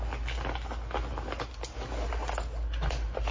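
Rustling and scattered light clicks and taps of small things being handled, with a sharper knock near the end, over a low steady hum.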